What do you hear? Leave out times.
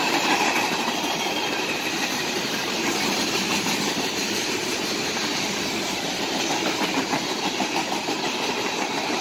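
Freight train of tank cars rolling past close by: the steady noise of steel wheels running on the rails.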